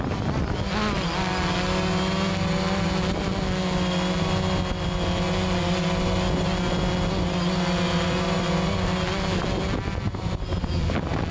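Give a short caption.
DJI Phantom quadcopter's motors and propellers buzzing close to the camera mounted on it.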